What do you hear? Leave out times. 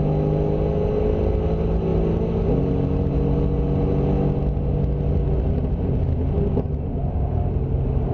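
Mercedes-AMG GT R's twin-turbo 4.0-litre V8 heard from inside the cabin, driven hard: the engine note climbs as it accelerates, drops sharply at each gear change, and sags and rises again several times as it slows for corners and pulls away.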